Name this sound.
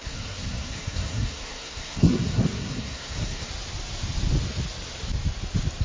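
stream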